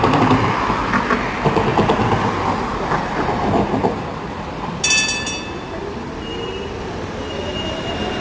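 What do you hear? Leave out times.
Trams running on street track.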